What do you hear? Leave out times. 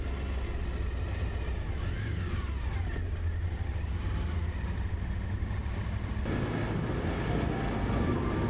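Suzuki V-Strom DL1000's V-twin engine running steadily at road speed, with wind rushing past the microphone.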